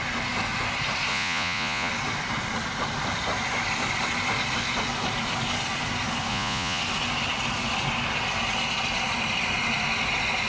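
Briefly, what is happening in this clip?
Steam locomotive hauling coaches slowly towards the listener, with a loud, steady hiss of steam escaping low at the front, from the open cylinder drain cocks.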